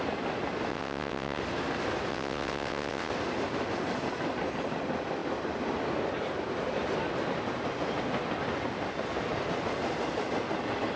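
BNSF intermodal freight train's cars, loaded with truck trailers, rolling past at speed: a loud, steady noise of steel wheels running on the rails.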